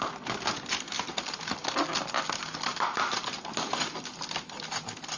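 A cardboard chocolate advent calendar being opened by hand: the card and its tray crinkle and crackle in a dense run of small clicks as a door is worked open.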